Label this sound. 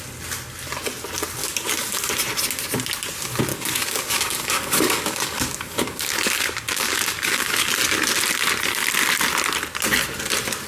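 hand rustling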